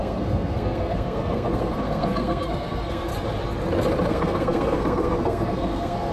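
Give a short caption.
Alstom Cityway low-floor articulated tram passing close by on street rails.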